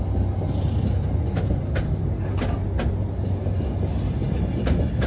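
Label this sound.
diesel train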